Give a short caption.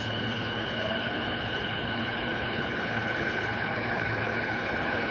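E233-2000 series electric train heard from inside the car while running through the tunnel.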